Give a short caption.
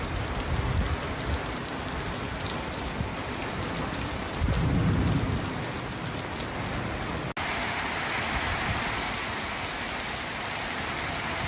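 Heavy thunderstorm rain falling steadily on brick paving and puddles, with several low rumbles of thunder.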